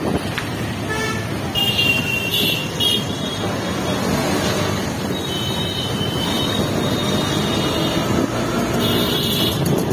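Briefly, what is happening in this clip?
Busy street traffic heard from a moving vehicle: a steady engine and road rumble.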